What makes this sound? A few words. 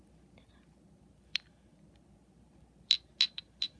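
plastic tube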